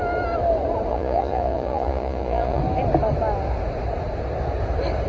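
Steady roar of the Iguazú waterfalls, a dense low rumble, with wind buffeting the microphone and the voices of other people on the viewing platform running over it.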